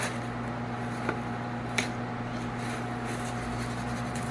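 Plastic seasoning shaker bottle shaken and tapped over raw steaks: a couple of short ticks and faint rattles of seasoning, over a steady background hum.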